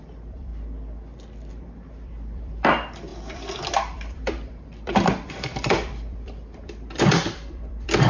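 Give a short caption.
Food processor pulsing in short bursts, one after another, its blade cutting cold butter into flour for pastry dough.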